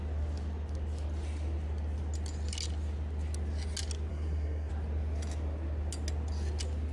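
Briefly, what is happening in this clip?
Clear plastic clothes hangers being pushed along a clothing rack, clicking and clacking against each other in irregular bursts, over a steady low hum.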